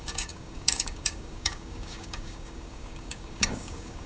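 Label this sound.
screw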